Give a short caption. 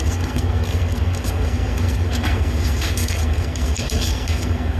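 Coloured origami paper being folded and creased by hand: scattered small crinkles and rustles.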